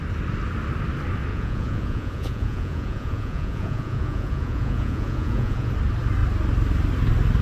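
Road traffic passing on a city street: a steady engine and tyre rumble that grows louder over the last couple of seconds as a vehicle draws close.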